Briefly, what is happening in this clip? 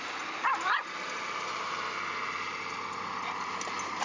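Garden hose pouring water into a plastic kiddie pool, a steady rushing hiss.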